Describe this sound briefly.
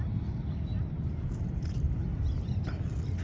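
Wind rumbling on the microphone.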